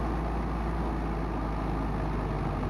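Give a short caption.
Off-road vehicle's engine running under changing load, its pitch rising and falling several times as it drives.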